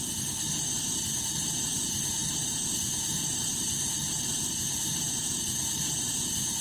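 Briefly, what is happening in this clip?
Iron nanospheres pouring through the narrow neck of a glass hourglass, making a steady white-noise hiss that never breaks or changes, brightest high up with a softer low rush beneath.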